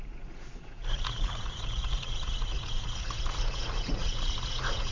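From about a second in, a spinning reel is wound quickly on a fast lure retrieve, giving a steady high whine over water splashing and lapping.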